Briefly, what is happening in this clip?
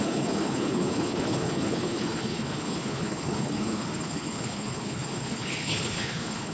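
Steady low rumbling background noise.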